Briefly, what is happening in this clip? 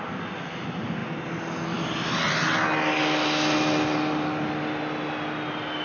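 Airbus A330-300 jet airliner with Pratt & Whitney PW4000 engines passing close overhead on approach to land.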